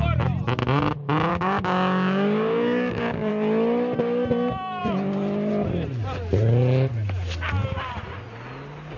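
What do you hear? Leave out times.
Rally car engine revving hard, its pitch rising and falling over and over, with tyres spinning and skidding on snow.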